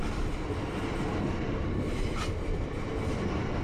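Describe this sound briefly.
High Capacity Metro Train electric multiple units passing, with a steady running noise of wheels on rail and scattered sharp clicks.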